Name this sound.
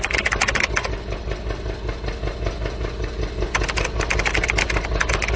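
typing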